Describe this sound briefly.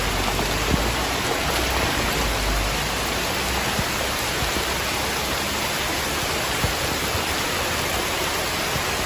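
Heavy rain pouring down onto a flooded dirt road and the surrounding leaves.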